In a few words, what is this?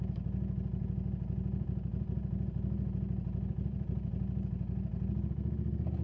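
ATV engine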